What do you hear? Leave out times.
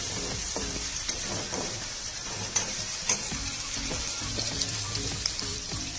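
Chopped onions sizzling in hot oil in a steel kadhai, with a metal spatula scraping and clinking against the pan now and then as they are stirred. The onions are being fried until they turn red-brown.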